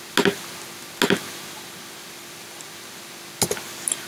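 A few sharp clicks of a computer's mouse and keyboard as a command is copied and pasted into a terminal. There are two doubled clicks about half a second and a second and a quarter in, then two lighter clicks near the end.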